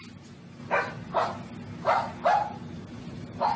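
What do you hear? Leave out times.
Short barks coming in quick pairs, five pairs in all.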